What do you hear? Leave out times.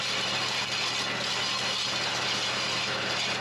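Tractor engine running at a steady pitch while pulling a planter toolbar through the soil, with a steady noisy hiss over it.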